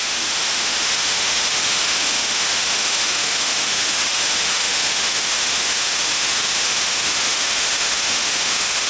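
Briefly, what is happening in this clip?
Steady rush of Machine Falls, a waterfall running heavy with storm water.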